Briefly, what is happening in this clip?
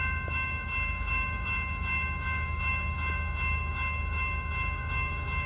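A railroad grade-crossing warning bell rings steadily over the low rumble of an approaching train, and the rumble grows slowly louder.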